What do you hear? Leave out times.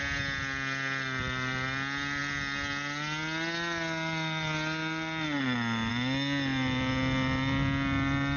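Engine of a 12-foot radio-controlled ultralight model plane running at part throttle while it taxis.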